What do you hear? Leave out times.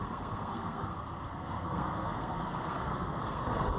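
Steady wind and sea noise on the microphone.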